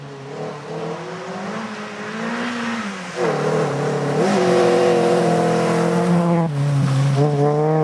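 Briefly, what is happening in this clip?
Race-prepared Volkswagen Golf engines revving hard and shifting up through the gears as the cars pass one after another, the pitch climbing and dropping back at each shift.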